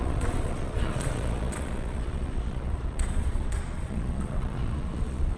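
Table tennis rally: the celluloid ball clicking sharply off the rackets and the table, the hits coming in pairs about half a second apart, fainter toward the end.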